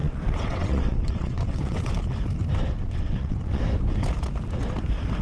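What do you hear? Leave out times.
Wind rushing over the camera microphone at downhill speed, over the steady rumble of a Canyon Sender downhill mountain bike's tyres on dry dirt, with repeated sharp clicks and rattles from the bike over the bumps.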